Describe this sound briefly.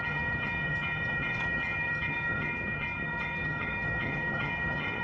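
Amtrak Hiawatha train led by a Siemens Charger SC-44 locomotive approaching with a low rumble.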